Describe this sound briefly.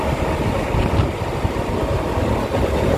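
JCB 3DX backhoe loader's diesel engine running steadily as the machine drives, a low, even hum.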